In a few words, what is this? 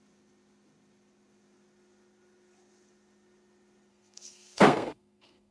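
electrical hum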